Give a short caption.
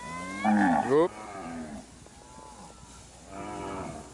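Herd of zebu cattle mooing, several animals calling one after another and over each other.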